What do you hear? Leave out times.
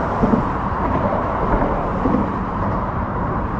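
Steady road noise of traffic crossing a long highway bridge.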